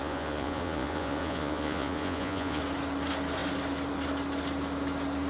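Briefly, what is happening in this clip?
John Deere 1450 CWS combine harvesting maize with an Olimac Drago six-row corn header: engine and threshing machinery running steadily as it passes, growing slightly louder.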